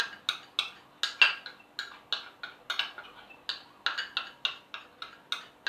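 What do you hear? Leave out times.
Metal spoon clinking and scraping against a small glass cup while scooping cocoa powder out into a glass bowl.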